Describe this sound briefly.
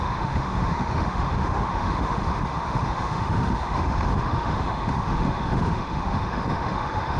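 Italian ALn 668 diesel railcar running along the line, heard from on board: a steady rumble of the underfloor engine and wheels on the rails with a faint steady whine.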